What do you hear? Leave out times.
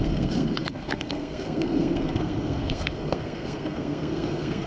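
Mountain bike riding over a rough, wet road: a steady low rumble of tyres and wind on the microphone.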